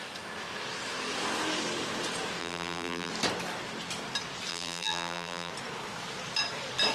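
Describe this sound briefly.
Steady hum of street traffic with several sharp clinks of eating utensils against bowls, each ringing briefly.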